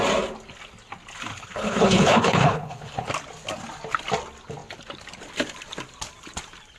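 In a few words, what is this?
fish splashing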